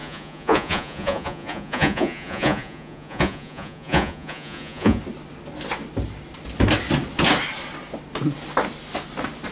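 A closed interior door being worked at by hand: an irregular run of clicks, knocks and a few heavier thuds from the handle and door, the loudest cluster about seven seconds in.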